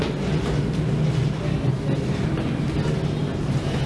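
Steady low drone of the M/V Kaleetan's engines and machinery while the ferry is underway, heard inside the vessel, with a hum held at a few low pitches under a rumbling noise.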